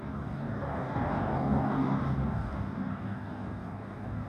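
Steady low rumble of distant vehicles with a faint hum, swelling slightly about a second in and easing off again.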